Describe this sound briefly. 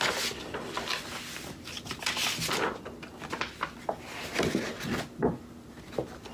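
Large sheets of drawing paper being lifted, flipped over and laid down.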